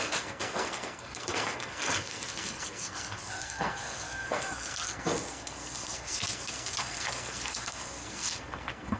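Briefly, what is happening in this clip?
Hand wiping and rubbing the surface of an opened Samsung LCD TV panel, a run of short irregular scraping rubs as sticky residue is cleared off.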